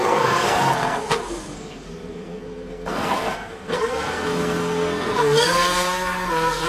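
Race car engines revving, the pitch rising and falling in a few separate clips, the last of them cutting off abruptly near the end.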